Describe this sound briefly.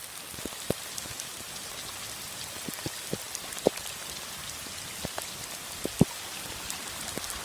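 Shallow floodwater flowing over sand, a steady hiss, with scattered sharp ticks through it.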